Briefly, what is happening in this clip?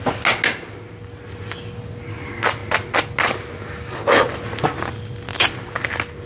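HandsOn rubber-nubbed grooming gloves slapped and rubbed against each other, giving a run of sharp slaps and scuffs at uneven intervals.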